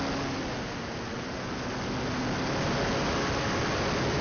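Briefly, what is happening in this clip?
Radian Pro RC motor-glider's onboard electric motor and propeller, a steady whine heard close up with wind rushing over the airframe.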